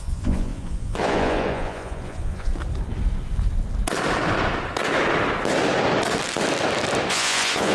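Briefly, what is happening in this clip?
A small Klasek Lumpic 9-shot, 20 mm firework battery firing.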